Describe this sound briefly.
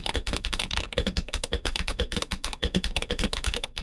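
Fast, continuous typing on an RK84 mechanical keyboard fitted with RK Yellow linear switches and ABS doubleshot OEM-profile keycaps: a dense, steady stream of keystroke clacks.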